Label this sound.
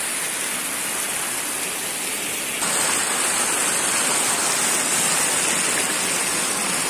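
floodwater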